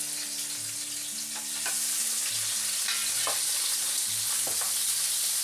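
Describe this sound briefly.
Sliced onions and sweet peppers sizzling in hot oil in an aluminium pot, stirred with a wooden spoon that scrapes and taps against the pot.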